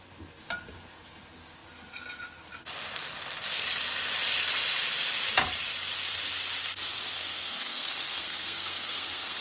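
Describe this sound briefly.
Marinated chicken pieces sizzling in hot olive oil in a frying pan, in loud stretches that start and stop abruptly.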